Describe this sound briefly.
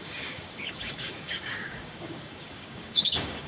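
House sparrow chirping.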